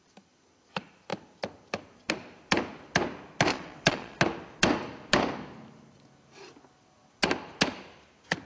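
Plastic-headed hammer tapping a stainless steel ring down into place on a valve housing: about a dozen sharp taps at two to three a second, a pause, then four more near the end, each with a brief metallic ring.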